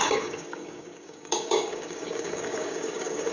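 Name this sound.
ladle stirring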